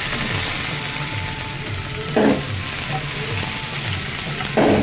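Mushrooms and bell peppers sizzling in olive oil in a non-stick frying pan as they are stirred with a spatula and shaken, with a steady hiss. Two short knocks stand out, about two seconds in and again near the end.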